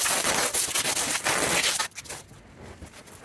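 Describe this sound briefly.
Moving blankets rustling and plastic wrap crackling as a leather armchair is bundled up, with a few sharp knocks.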